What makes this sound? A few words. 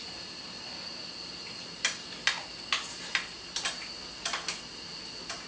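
cutlery on bowl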